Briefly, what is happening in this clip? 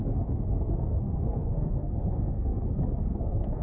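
Heavy, steady wind noise buffeting the microphone, a dense low rumble with no break.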